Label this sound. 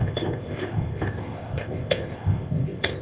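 ladle and pot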